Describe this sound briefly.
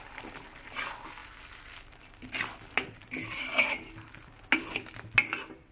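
Metal ladle scraping and knocking against a wok as thick pork rendang is stirred and fried.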